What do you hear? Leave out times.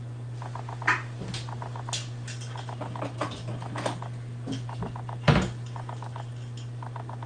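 Small metal tools clicking and clinking on a workbench during hand soldering: scattered sharp clicks.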